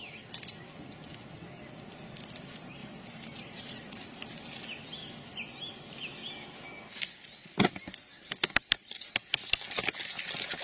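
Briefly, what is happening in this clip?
Caged mink squeaking and chattering in many short high chirps.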